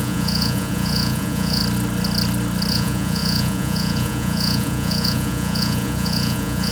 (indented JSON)
{
  "title": "Up close and personal with The Cricket Machine, Houston, Texas - air compressor at sally's",
  "date": "2012-09-16 19:30:00",
  "description": "This is the air compressor which can be heard in the background in \"Rain, Cicadas and the Cricket Machine\". It drives an aerator in the lake, to keep it from getting stagnant. Although it's annoying that it runs out in the open for all to hear, 24/7; I liked it more and more as I continued to listen.\nCA-14 omnis > DR100 MK2",
  "latitude": "29.76",
  "longitude": "-95.61",
  "altitude": "31",
  "timezone": "America/Chicago"
}